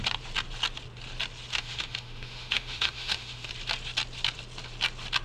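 Scissors snipping through paper in a quick, uneven run of short cuts, with the paper rustling as it is turned.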